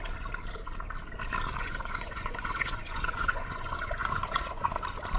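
Swimming pool water trickling steadily, with many small drips and splashes.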